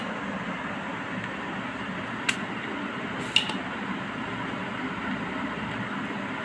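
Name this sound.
screwdriver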